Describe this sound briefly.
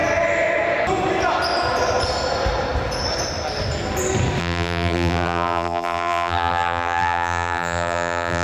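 Futsal match heard in a reverberant sports hall: the ball being kicked and bouncing on the wooden floor while players' voices shout across the court.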